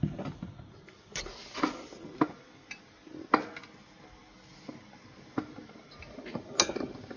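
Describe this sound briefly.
Scattered light taps, clicks and short scrapes from plastic figures and their bases being handled and set down on a tabletop, with a few sharper clicks standing out.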